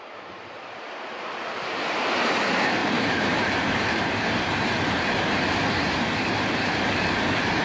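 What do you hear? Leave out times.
Tōkaidō Shinkansen high-speed train approaching and passing through a station at speed.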